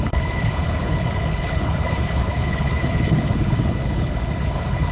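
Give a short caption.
Coast Guard rescue helicopter hovering, heard from on board: a steady, loud rotor and engine rumble with a constant high whine over it.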